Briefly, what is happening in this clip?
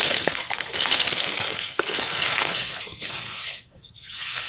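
Rustling and swishing of tall grass as people push through it on foot, with many small crackles and snaps.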